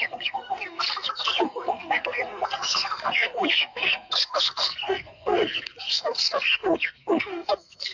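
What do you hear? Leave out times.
Partridge chicks and their hen chirping and calling nonstop: many short, overlapping calls, a lot of them sliding down in pitch.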